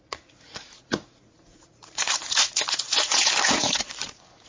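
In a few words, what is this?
card pack wrapper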